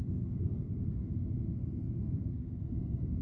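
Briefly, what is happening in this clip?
Steady cabin rumble of a Boeing 777-300ER airliner in cruise: a deep, even roar of engine and airflow noise.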